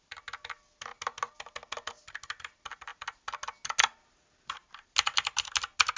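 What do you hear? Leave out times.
Hiwings HI200 mechanical keyboard with Outemu blue switches being typed on in quick runs of sharp, clicky keystrokes with short pauses between them.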